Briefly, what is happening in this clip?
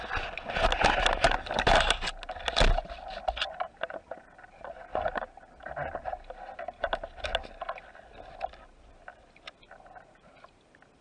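Seawater sloshing and splashing heard through an underwater camera housing, with many sharp clicks and knocks, from a spearfisher swimming at the surface.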